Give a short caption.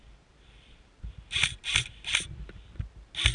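Airsoft rifle firing single shots in small groups, each a sharp mechanical clack, about a dozen in all.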